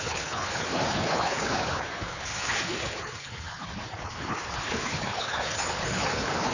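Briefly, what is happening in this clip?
Gentle waves lapping over rocks and cobbles on a calm sea shore, mixed with water trickling in a rock pool, the trickling louder than the waves. The sound swells and eases slowly.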